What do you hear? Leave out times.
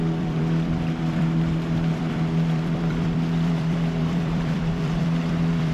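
Outboard motor driving a dugout canoe at speed, a steady engine drone over the rush of water and wind.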